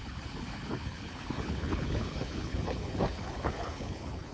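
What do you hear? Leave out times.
Small ocean waves breaking and washing up a sandy beach, with wind buffeting the microphone in irregular gusts.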